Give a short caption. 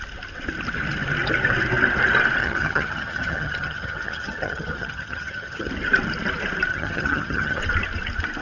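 Underwater sound of scuba breathing through a regulator: muffled exhaled bubbles swell up a few times, over a steady faint hum.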